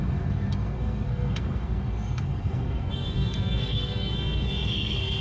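Traffic idling at a red light, heard from inside a car: a steady low engine rumble with a few light clicks. About three seconds in, a steady high-pitched tone comes in and lasts for the last few seconds.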